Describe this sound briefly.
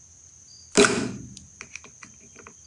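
Hammer tapping a small pin punch against the gear arbor of a Victor II phonograph spring barrel to drive a pin out: sharp metal taps. A single tap, another.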